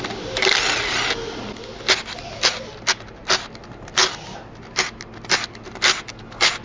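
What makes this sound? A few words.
impact wrench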